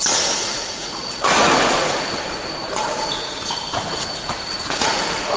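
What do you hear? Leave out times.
Badminton rackets striking a shuttlecock during a doubles rally.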